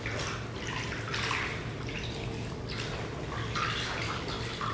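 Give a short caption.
Water splashing and dripping in a small bowl as a wet cloth is dipped in, squeezed and lifted out, in short irregular splashes over a low steady hum; the cloth is being used to rinse exfoliating scrub off a foot.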